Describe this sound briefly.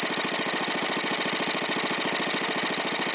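1936 Briggs & Stratton Model WM single-cylinder engine running steadily at a constant speed with no load.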